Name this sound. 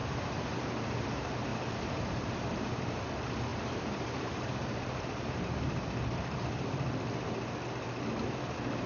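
rain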